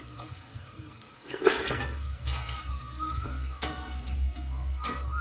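A wire spider strainer clinks several times against a steel kadai while fried cauliflower pieces are scooped out of hot oil, which sizzles faintly. A steady low hum comes in about two seconds in.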